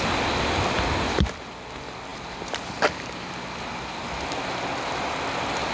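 A loud sharp knock about one and a half seconds in and a softer click about three seconds in, over a low steady rumble that turns quieter after the first knock.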